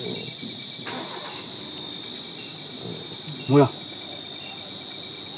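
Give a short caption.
Steady, high-pitched chirring of night insects such as crickets.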